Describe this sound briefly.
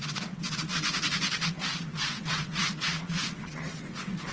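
Small paint roller rolling paint back and forth over plywood: a faint, quick, rasping rub in runs of strokes, with brief pauses.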